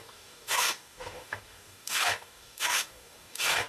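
Small hobby servos driving the 3D-printed eyelids of a robot head, each move a short buzzing whir, repeated about every three-quarters of a second as the lids shut and open.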